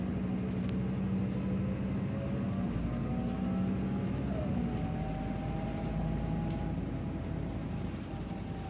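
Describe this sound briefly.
Interior sound of a MAN NG312 articulated bus, with its MAN D2825 diesel drone and the whine of its ZF 5HP590 automatic gearbox. The whine rises as the bus pulls away and drops back at each gear change.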